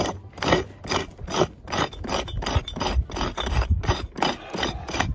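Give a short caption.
Prospecting pick chopping and scraping into red stony soil, digging out a detected gold target.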